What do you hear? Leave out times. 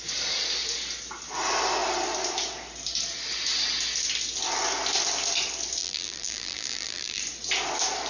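Cold shower running.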